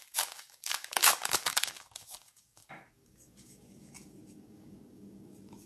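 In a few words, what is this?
card pack wrapper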